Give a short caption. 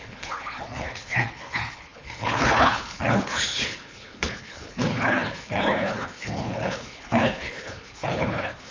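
Shar-pei making a long string of short vocal noises, one after another, while it moves about.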